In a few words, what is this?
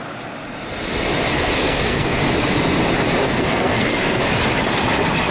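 steam locomotive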